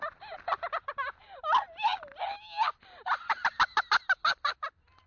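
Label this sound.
children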